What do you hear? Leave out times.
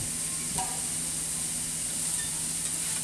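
Beef and shredded cabbage sizzling on a hot steel teppan griddle, a steady hiss, with frequent sharp clicks and scrapes of a metal spatula against the plate.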